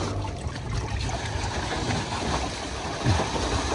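Water trickling steadily, a continuous even noise with no distinct knocks or splashes.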